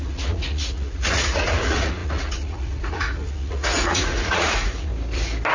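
A few short wooden knocks and scrapes from a bamboo salt box being handled, its lid opened and closed, while pinches of Himalayan pink salt are sprinkled over the dish.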